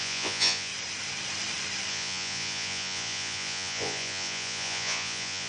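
Onion and tomato chutney sizzling gently in an iron kadai over a low gas flame, a steady hiss. A single sharp clink sounds about half a second in.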